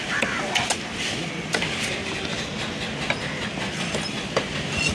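Several sharp knocks of a fish-cutting knife striking a wooden log chopping block as a fish is cut up, the loudest a little under two seconds in, over steady background market noise.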